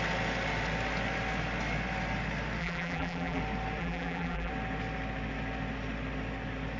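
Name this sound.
tractor engine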